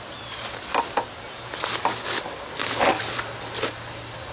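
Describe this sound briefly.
A series of sharp knocks and clicks, about a dozen at irregular intervals and some in quick pairs.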